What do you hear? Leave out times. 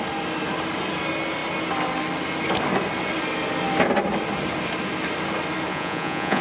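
Doosan DX225LCA excavator's diesel engine running steadily as the machine works, with a handful of short clanks and knocks.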